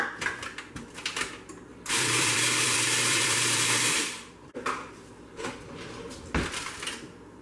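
Countertop food processor running for about two seconds with a steady motor hum, grinding pretzels into crumbs. Clicks and knocks from handling the machine come before and after, with one sharp knock near the end.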